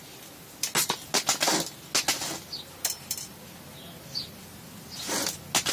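Hands working potting mix in a plastic flower pot: a quick run of sharp taps and knocks about a second in, as the soil is firmed and the pot handled, then a brief rustle and one more knock near the end.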